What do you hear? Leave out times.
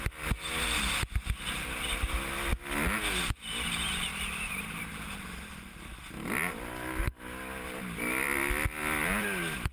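Dirt bike engine heard from on board, revving up and dropping back again and again as it is ridden through the gears and corners.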